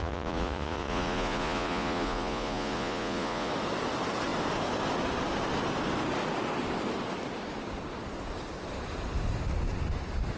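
Small sea waves breaking and washing over a shallow stony shore: a steady surf that swells twice and eases off past the middle.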